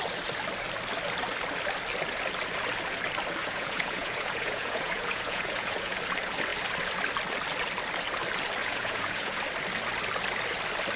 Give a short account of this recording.
A second recording of the small stream Schlänner, here at a different place in the valley. Hoscheid, kleiner Fluss Schlänner, Eine zweite Aufnahme vom kleinen Fluss Schlänner, hier an einer anderen Stelle des Tals. Hoscheid, petit ruisseau Schlänner, Un deuxième enregistrement du petit ruisseau Schlänner, pris à un autre endroit dans la vallée. Projekt - Klangraum Our - topographic field recordings, sound objects and social ambiences